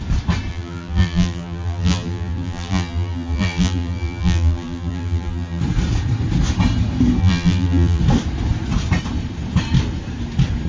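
Passenger train of LHB coaches rolling past close by: a steady low rumble of the running gear with repeated sharp clacks of wheels over rail joints.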